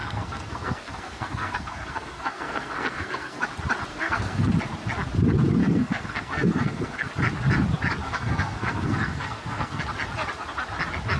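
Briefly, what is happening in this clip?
A large flock of domestic ducks quacking, with many short calls overlapping without pause.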